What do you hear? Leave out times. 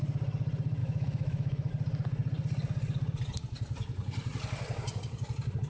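Motorcycle engine running steadily under way, heard from on the bike.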